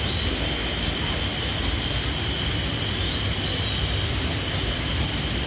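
Steady outdoor background noise: a low continuous rumble with a thin, unbroken high-pitched whine over it.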